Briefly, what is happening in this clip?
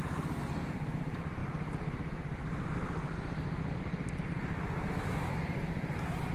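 Triumph Scrambler 400 X's single-cylinder engine running while riding along a highway, mixed with wind and road noise on the rider's camera. The sound is loud and steady throughout.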